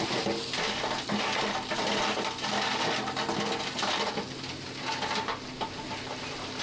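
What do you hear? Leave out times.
SDLG wheel loader's diesel engine running while its bucket pushes loose rock across the gravel bank, with three spells of stones scraping, clattering and tumbling over the edge, the last ending in splashing into the water.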